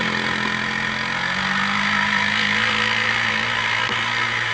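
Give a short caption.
Honda FourTrax 300 ATV's single-cylinder four-stroke engine running as the quad pulls away, fading steadily as it gets farther off.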